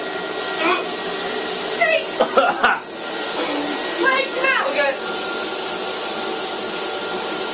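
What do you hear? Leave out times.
Spray tan machine running steadily, its turbine whining over the hiss of air and tan solution from the hand-held spray gun.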